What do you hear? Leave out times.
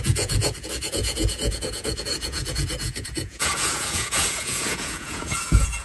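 A green abrasive scouring pad scrubbed quickly back and forth inside a BMW S38 oil pump's cast metal casing: a rapid, rasping rub.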